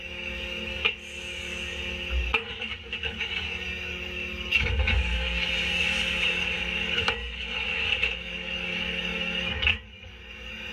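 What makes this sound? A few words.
garbage truck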